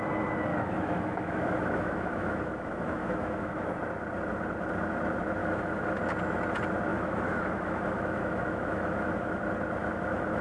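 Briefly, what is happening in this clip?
Volvo FM truck's diesel engine idling steadily, heard from inside the cab.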